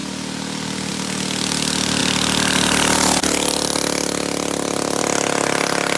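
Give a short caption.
Stage 2 Predator 212 single-cylinder engine on a small Chinese four-wheeler with a 30 series torque converter, revving and running at speed as the ATV rides along and past. The engine pitch rises and falls, and the sound cuts abruptly a few times.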